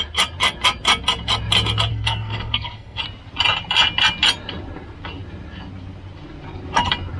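Quick metallic clicking and clinking of bolts, nuts and a steel light-mount bracket being fitted by hand to a tractor's upright bar: two runs of rapid clicks, then a single click near the end.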